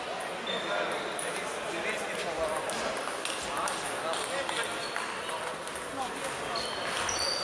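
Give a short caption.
Table tennis ball knocking on bats and table in a string of quick, irregular clicks during a rally, with voices in the background.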